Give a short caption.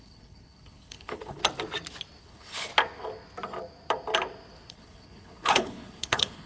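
Scattered metallic clicks and short rattles in a few clusters from a Weinig Unimat 1000 moulder's spindle being repositioned by hand, its adjusting shaft and clamping levers worked.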